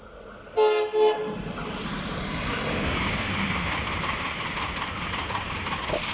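Irish Rail 22000 Class InterCity Railcar, a diesel multiple unit, gives two short horn blasts about half a second in, then runs through the station at speed with a steady rush of wheels on rail that holds until near the end.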